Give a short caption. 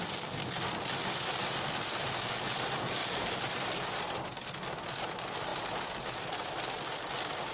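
Heavy rain drumming on a car's roof and windscreen, heard from inside the cabin, with the low hum of the BMW 118i's 1.5-litre engine and road noise beneath.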